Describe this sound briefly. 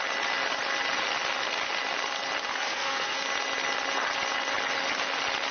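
Steady rush of wind and propeller noise on board a Ranger 2000 electric FPV plane in flight, with a faint steady motor whine.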